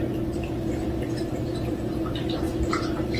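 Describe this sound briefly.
A cat licking a liquid treat (churu) from a squeeze tube: faint, scattered wet smacking clicks, over a steady low hum.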